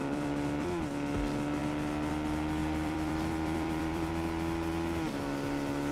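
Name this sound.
motorcycle engine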